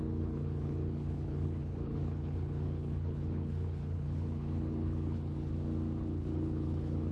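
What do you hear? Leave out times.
Tour boat's engine running at a steady speed: a constant low drone of evenly spaced tones that holds the same pitch and loudness throughout.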